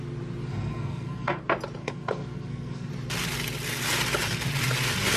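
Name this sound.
plastic bag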